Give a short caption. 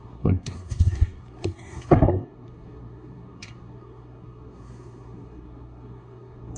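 Hands handling thin wires and small hand tools at a workbench.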